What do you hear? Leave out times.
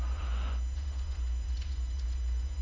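Steady low electrical mains hum with faint steady high-pitched tones, and a few faint clicks of keyboard typing.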